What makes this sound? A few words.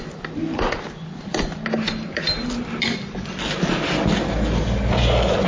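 farrier tools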